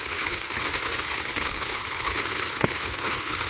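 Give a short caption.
Ground fountain firework spraying sparks: a steady, dense hiss with fine crackling.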